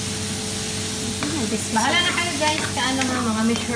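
Shrimp and vegetables sizzling in a hot frying pan while being stirred with a wooden spoon. A faint steady hum runs underneath.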